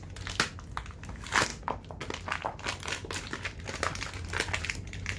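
The packaging of a set of new brake pads being opened and handled: the cardboard box and paper wrapping give a run of irregular crinkling and crackling rustles.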